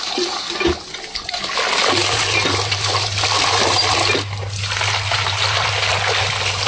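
Water from a hand pump gushing and splashing into a steel bowl of live crabs as they are rinsed by hand. The splashing is loudest in the middle and stops near the end.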